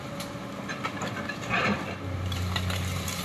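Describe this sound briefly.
Komatsu hydraulic excavator digging into a hillside bank: the diesel engine runs steadily and swells under load several times, with many sharp knocks and clanks from the bucket working the earth and two spells of hiss.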